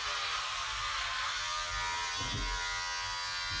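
Electric hair clippers running with a steady buzz, held at a child's head while cutting his hair.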